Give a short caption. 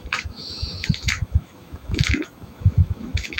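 A grown cat suckling on another cat's belly, where there is no milk: faint, irregular wet sucking clicks and smacks.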